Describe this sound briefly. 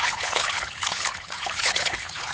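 Water poured into an aluminium basin over raw pork intestines.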